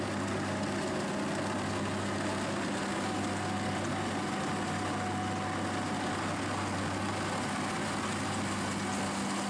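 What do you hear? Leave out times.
Kubota combine harvester's diesel engine and machinery running steadily under load as it harvests rice in soft mud: a loud, even hum with a slight pulsing throb.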